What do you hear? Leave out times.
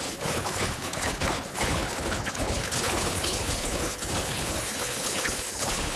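Heavy rifle fire: a dense barrage of rapid shots with barely a break, starting suddenly.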